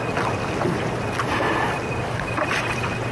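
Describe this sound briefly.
Water lapping and splashing against the hull of a small paddle craft, with irregular small knocks and drips.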